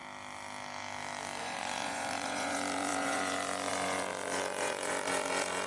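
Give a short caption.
RC model airplane flying, its motor and propeller making a steady drone that shifts in pitch as it manoeuvres.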